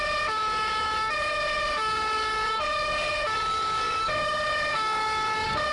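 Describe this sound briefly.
Fire engine truck engine running as it pulls out.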